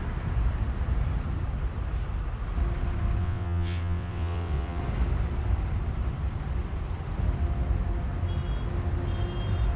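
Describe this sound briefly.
Riding on a boda-boda motorcycle taxi in traffic.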